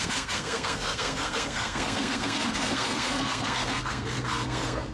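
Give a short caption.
Hard-bristle hand scrub brush scrubbing textured fiberglass non-skid deck in quick, rhythmic scratching strokes, working acid rust remover in to lift embedded metal specks that leave rust stains.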